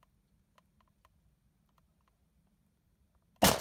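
A few faint ticks, then about three and a half seconds in a single loud shotgun blast from a turkey gun, with a long echoing tail.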